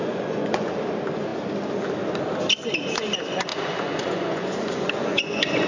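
Table tennis rally: a celluloid ball clicking sharply and irregularly off bats and table, over a steady murmur of voices in a large hall.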